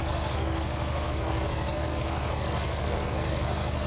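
Fishing boat's engine running steadily, a low, fast, even throb.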